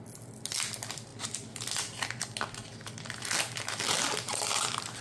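Foil Pokémon booster pack wrapper crinkling as it is opened, in irregular crackly bursts that start about a second in and grow denser near the end.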